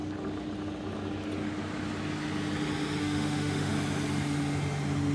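Minn Kota 34-pound-thrust electric trolling motor running, a steady hum. A lower tone joins about two seconds in, and it grows slowly louder.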